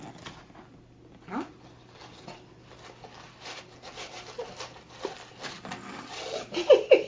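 Gift wrapping paper crinkling, rustling and tearing as a small gift box is unwrapped by hand, in quick irregular crackles, busiest about three and a half to six and a half seconds in.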